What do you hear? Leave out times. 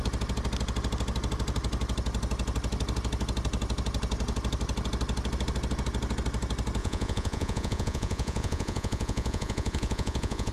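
ATV engine idling steadily with an even, rapid pulse, running on a swapped-in battery.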